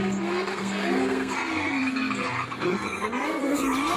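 Drift car sliding sideways on a racetrack, its rear tyres spinning and squealing, with the engine revving up and down over the steady tyre noise.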